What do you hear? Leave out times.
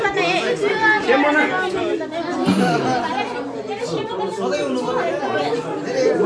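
Several people talking at once: the overlapping chatter of a small seated group.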